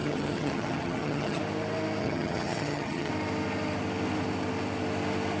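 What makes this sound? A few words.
ice resurfacer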